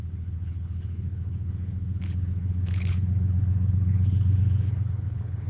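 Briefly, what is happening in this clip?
Amtrak passenger train approaching and passing.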